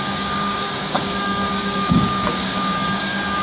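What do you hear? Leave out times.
Door edge banding machine running, a steady motor hum with a high hiss. A few sharp clicks cut in.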